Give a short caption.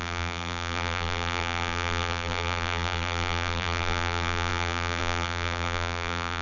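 Minibus engine drone and road noise heard from inside the cab while driving, with a few sharp knocks.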